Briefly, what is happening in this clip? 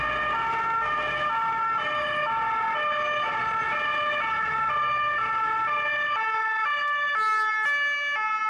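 French two-tone emergency sirens sounding their alternating high and low notes.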